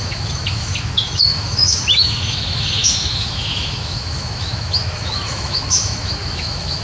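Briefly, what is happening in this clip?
Outdoor ambience: a steady high-pitched insect drone, with short bird chirps scattered through it over a low steady rumble.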